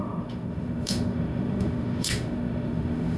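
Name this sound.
handling noise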